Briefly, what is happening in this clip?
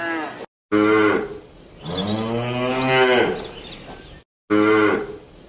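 Cattle mooing.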